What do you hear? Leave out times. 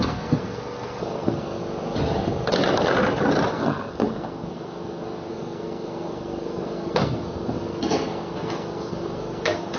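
Corrugated metal roofing sheets being handled.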